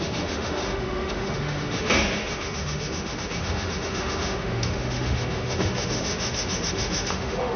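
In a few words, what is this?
wire brush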